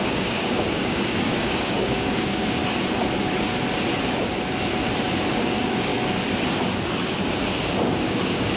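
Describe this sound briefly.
Crabtree tin-plate printing press running, its rollers and sheet feed making a loud, steady, dense mechanical noise that holds even throughout.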